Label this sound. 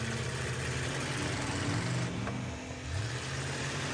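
truck engine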